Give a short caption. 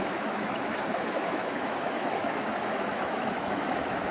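Shallow mountain stream flowing steadily over a bed of stones and cobbles.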